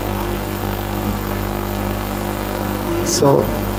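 A steady electrical hum with a faint hiss under a pause in the talk; a woman says a single short word near the end.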